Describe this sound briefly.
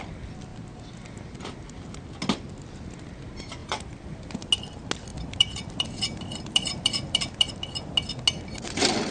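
Steel dishes and a spoon clinking on a metal tray.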